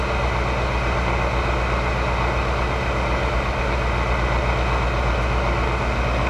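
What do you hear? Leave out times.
Pipistrel Virus light aircraft's Rotax 912 four-cylinder engine and propeller running steadily.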